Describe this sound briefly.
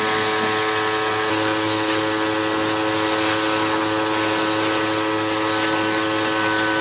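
A steady electric hum, like a small electric motor running, with several held tones.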